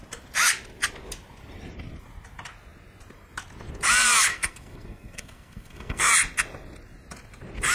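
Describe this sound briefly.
Small cordless electric screwdriver driving screws in six short whirring bursts.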